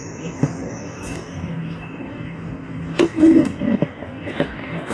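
A steady low background hum, with a single sharp click early and a cluster of light knocks and clicks a little past the middle, like things being handled and set down.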